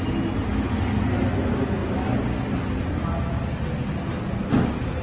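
A steady low rumble of background noise, with one short, sharp knock near the end.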